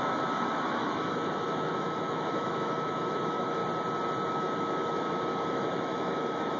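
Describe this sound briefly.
Helicopter in flight heard from inside the cabin: a steady drone of engine and rotor noise with a steady high whine running through it.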